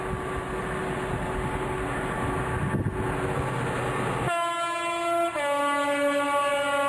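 Freight train running through, then its two-tone horn sounds about four and a half seconds in: a high note for about a second, then a lower note for about a second and a half. The train's rolling noise comes back after the horn.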